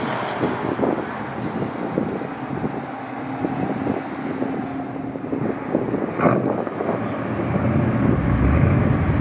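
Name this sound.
car engine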